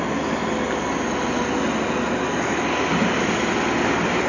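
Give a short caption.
JCB tracked hydraulic excavator's diesel engine running steadily under load while the boom and bucket work in muddy water.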